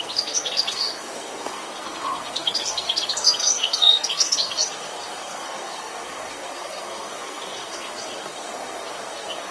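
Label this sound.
songbird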